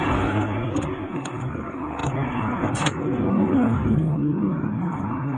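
Motor vehicle engines running nearby, a steady mechanical noise with low wavering tones, broken by a few sharp metallic clicks.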